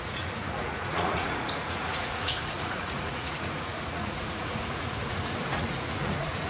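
Masala-coated king fish (surmai) steaks deep-frying in hot oil: a steady sizzle with a few sharp pops.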